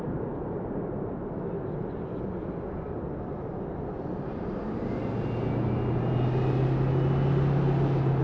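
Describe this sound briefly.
B-1B Lancer's four turbofan engines at takeoff power during its takeoff roll.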